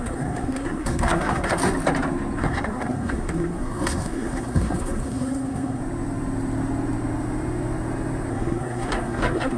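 Excavator log loader's engine running steadily while its grapple handles logs, with scattered wooden knocks and clatters of logs striking each other, a cluster of them about one and a half seconds in and single ones later.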